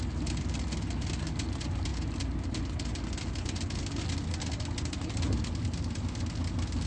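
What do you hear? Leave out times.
Bristol K5G bus's five-cylinder Gardner 5LW diesel engine heard from inside the lower saloon as the bus drives along.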